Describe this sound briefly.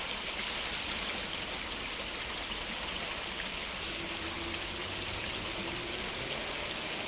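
Running water of a valley stream, a steady, even rush with no break or change.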